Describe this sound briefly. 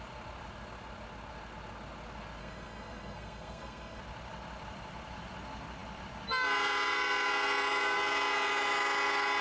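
Low rumble of an approaching freight train's EMD diesel locomotives slowly growing louder.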